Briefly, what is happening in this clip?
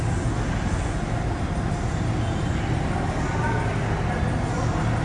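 A steady low mechanical hum with faint voices in the background.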